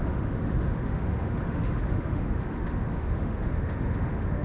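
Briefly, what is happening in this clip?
Steady low rumbling ambience of a large industrial hall.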